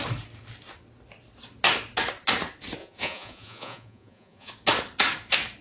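Tarot deck being shuffled by hand: short, soft card slaps and flicks in two runs of about five, the first about two seconds in and the second around five seconds in.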